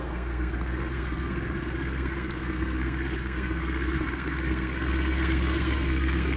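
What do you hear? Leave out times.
Audi RS4 Avant's twin-turbo V6 through an Akrapovič exhaust, revving and accelerating, with its note repeatedly rising and falling in pitch.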